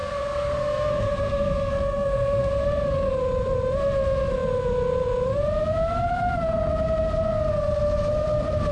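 FPV quadcopter's motors and propellers whining steadily, the pitch sagging a little and then rising about halfway through before settling, over a low rumble of wind on the onboard microphone.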